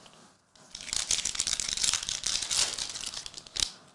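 Foil trading-card pack wrapper being torn open, crackling and crinkling for about two and a half seconds, with a sharper crack about three and a half seconds in.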